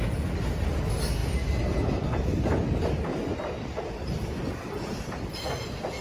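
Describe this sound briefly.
Freight cars rolling close by over a steel girder railway bridge.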